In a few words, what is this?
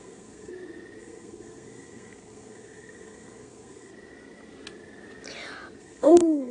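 cricket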